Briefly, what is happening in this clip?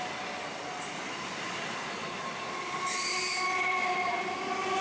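EMU local train coaches rolling past, wheels squealing in several held whining tones over the steady rumble of the running gear.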